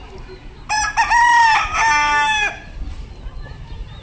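Rooster crowing once, a loud cock-a-doodle-doo of about two seconds in several joined phrases, starting about a second in.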